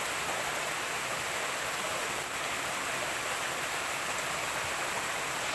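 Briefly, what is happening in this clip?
Small forest waterfall: a stream cascading over rocks with a steady rush of white water.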